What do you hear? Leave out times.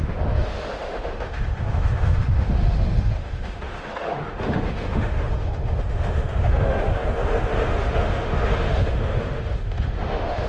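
Snowskate deck sliding and carving over packed, tracked-up snow: a rough scraping hiss that swells and fades with each turn, over a steady low rumble.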